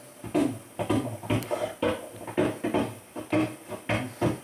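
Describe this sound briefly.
Beatboxing into a handheld microphone.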